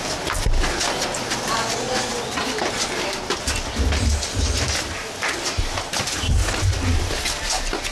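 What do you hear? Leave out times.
Flip-flop footsteps slapping and scuffing on concrete steps as people climb a stairway, in an irregular run of short clicks, with low bumps mixed in.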